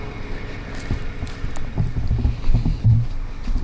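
Footsteps on loose tilled soil and camera handling noise, with irregular thuds near the end, over a steady low rumble of wind on the microphone and a tractor engine running in the field.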